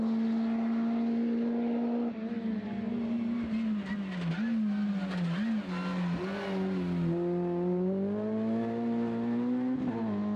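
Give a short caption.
Rally car engines running hard on a hill-climb stage.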